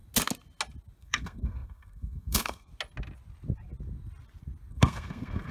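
Semi-automatic pistol firing three shots a couple of seconds apart, the last one followed by a short echo, with fainter sharp cracks in between.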